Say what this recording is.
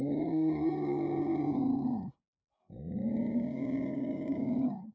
monster growl 2
animal, beast, beasts, big, creature, creatures, growl, growls, horror, monster, noises, roar, scary